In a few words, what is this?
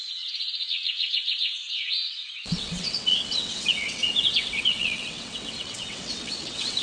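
birds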